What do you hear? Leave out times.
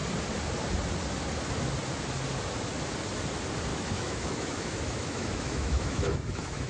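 Steady rushing noise of fast-flowing floodwater.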